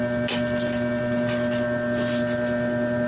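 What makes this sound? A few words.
cutter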